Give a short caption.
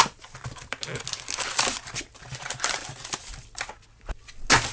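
Plastic shrink-wrap on sealed trading-card boxes being torn open and crumpled by hand, in irregular crinkling bursts, with a few sharp knocks of the cardboard boxes being handled.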